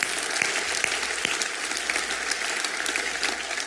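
A congregation applauding as the applause dies away, with four sharp single hand claps close by, about two or three a second, in the first second and a half.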